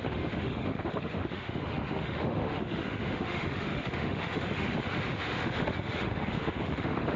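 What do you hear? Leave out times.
Bus running steadily on a winding mountain road, with engine and road noise mixed with wind buffeting the microphone at an open window.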